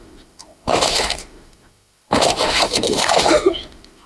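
Indistinct voices talking in two bursts, a short one about a second in and a longer one from a little past the middle, with dead silence between them.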